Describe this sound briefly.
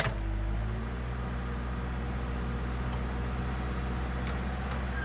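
Case N Series backhoe loader's diesel engine running steadily as the backhoe digs.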